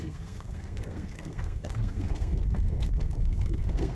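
Low, fluctuating rumble of wind buffeting the microphone while a spinning reel is cranked to bring in a hooked fish, with a few faint ticks.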